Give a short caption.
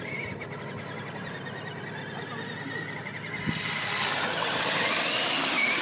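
Traxxas Summit electric RC monster truck driving close by, its motor and gears whining with a pitch that rises and falls as it speeds up and slows.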